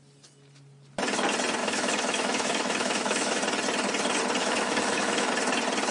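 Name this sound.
backhoe engine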